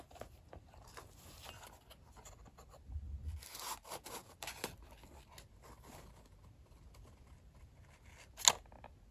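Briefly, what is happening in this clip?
Hands handling paper and stationery: rustling and crinkling of paper sheets and packaging with scattered sharp clicks and taps.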